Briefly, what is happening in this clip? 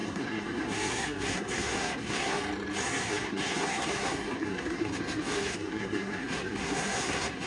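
Wood lathe running with a steady motor hum while a hand-held turning tool cuts a spinning oak handle blank, making a continuous scraping, rasping sound as shavings come off.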